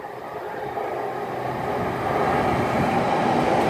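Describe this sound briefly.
Taiwan High Speed Rail 700T bullet train running through a station without stopping.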